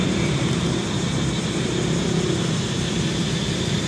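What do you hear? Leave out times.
Steady low rumble and hum of a motor vehicle engine running, with a faint hiss and no distinct events.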